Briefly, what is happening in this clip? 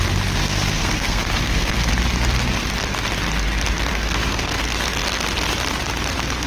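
Steady rain falling, an even hiss.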